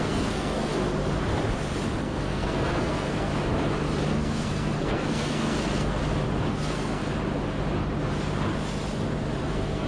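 Outboard motor of a small rigid inflatable boat running at a steady pitch while underway, with water splashing against the hull and wind noise on the microphone.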